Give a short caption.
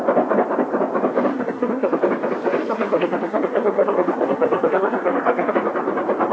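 Two QJ-class steam locomotives double-heading a heavy freight up a steep grade, their exhausts beating in a rapid, steady rhythm: both engines working hard on the climb.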